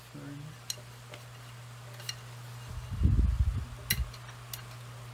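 A few light metal clicks and ticks as a small screw is fitted and turned into the fan's motor housing, over a steady low hum. About three seconds in, a louder dull rumble of handling lasts about a second.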